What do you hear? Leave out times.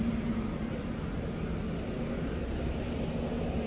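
City street traffic: a steady low rumble of car engines and tyres.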